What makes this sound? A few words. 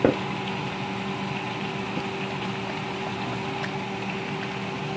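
machine hum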